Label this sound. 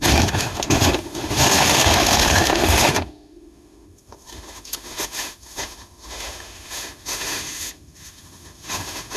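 paper wrapper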